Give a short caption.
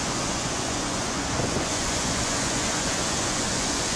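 Dam release water rushing through the spillway gates and churning into whitewater in the river below, a steady, unbroken rush of falling water.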